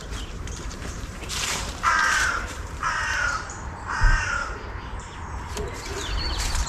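A crow cawing three times in a row, harsh calls about a second apart, with a dull thump just after the third.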